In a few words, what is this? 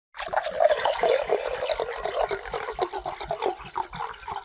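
water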